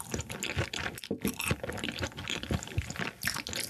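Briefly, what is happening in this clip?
Close-miked wet chewing and lip smacking of raw horse mackerel sashimi, a dense run of small moist clicks and squelches.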